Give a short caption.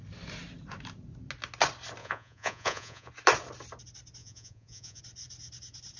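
Paper pages of a coloring book being turned.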